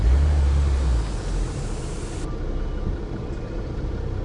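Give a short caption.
Off-road truck engine running.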